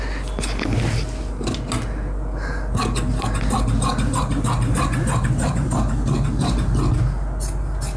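Large tailor's shears cutting through lining fabric on a cutting table: a run of crisp snips, about three a second, starting about two and a half seconds in and stopping near the end. Before that, a few light clicks and rustles of the cloth being handled.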